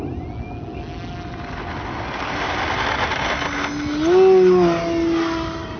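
Brushless electric motor and propeller of a 3D-printed RC flying wing at full power during its takeoff run, building up as it accelerates, loudest about halfway through with a slightly rising whine, then fading as it pulls away.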